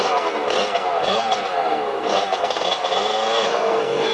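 Motocross bike engine, freshly started, revved up and down again and again with the throttle, its pitch rising and falling about once a second.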